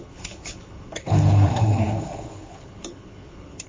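Jammed paper shredder's motor switched on: it gives a loud, low, strained hum for about a second, then dies away because the blocked cutters cannot turn. A few light clicks come before and after.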